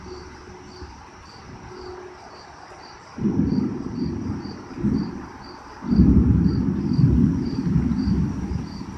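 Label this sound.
cricket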